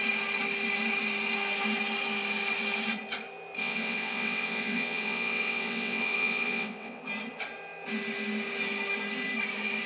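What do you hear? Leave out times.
0.8 kW Chinese spindle on a Shapeoko 3 CNC router running at 24,000 rpm.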